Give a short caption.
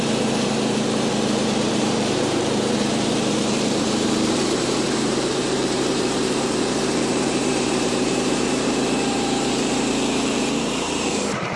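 Gas engine of a Woodland Mills portable bandsaw sawmill running steadily under load as the blade saws through a cedar log, its pitch shifting slightly now and then.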